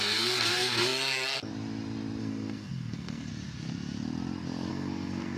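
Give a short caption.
Racing quad ATV engines revving and easing off as the quads ride past, the pitch rising and falling with the throttle.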